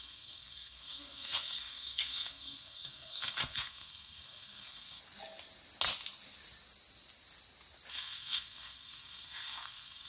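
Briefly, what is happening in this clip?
Steady high-pitched insect chirring, with scattered sharp knocks and clicks.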